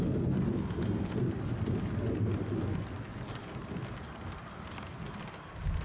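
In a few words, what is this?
thunder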